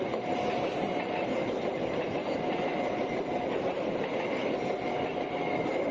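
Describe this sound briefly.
A passenger train hauled by a CC206 diesel-electric locomotive passing close by, with a steady loud rumble and wheel clickety-clack over the rails. A level-crossing warning alarm sounds throughout in alternating low and high tones.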